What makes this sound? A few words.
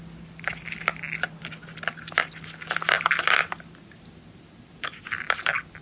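budgerigar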